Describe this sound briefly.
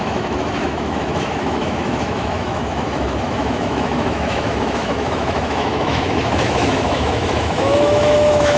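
Big Thunder Mountain Railroad mine-train roller coaster cars rumbling and rattling along the track.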